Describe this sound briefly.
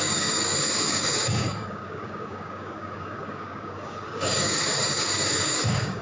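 Anaesthesia machine's bellows ventilator cycling on its own.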